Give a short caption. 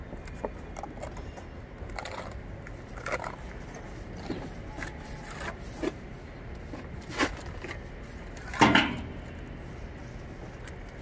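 A hand trowel working paste over a concrete slab: occasional short scrapes and taps.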